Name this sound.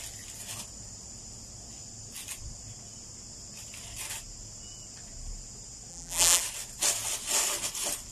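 rooster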